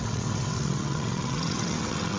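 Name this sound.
motorcycle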